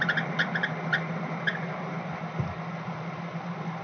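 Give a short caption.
Scattered clicks and knocks of tools and parts being handled.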